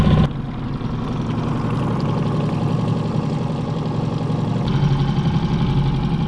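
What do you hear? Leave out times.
Mercury outboard motor running steadily at trolling speed.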